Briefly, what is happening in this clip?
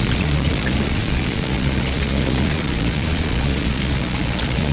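Heavy rain hissing down over the steady low rumble of a long freight train's open-top wagons rolling past.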